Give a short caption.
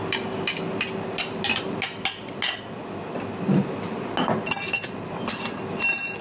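Metal ladle tapping and scraping against a bowl, knocking pounded fish paste into a pot.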